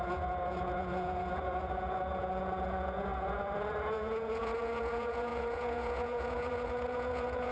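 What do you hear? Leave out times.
Racing powerboat's engine heard from on board, running at speed over steady water noise.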